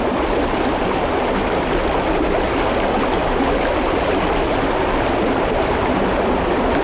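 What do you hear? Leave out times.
A small mountain trout stream rushing over riffles: a steady hiss of flowing water.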